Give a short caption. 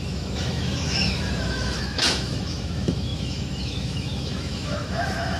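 A rooster crowing.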